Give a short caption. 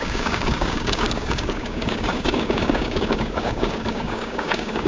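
Mountain bike descending a rough, rocky trail: tyres rolling and crunching over stones, with the bike rattling and clattering in many sharp knocks over the bumps.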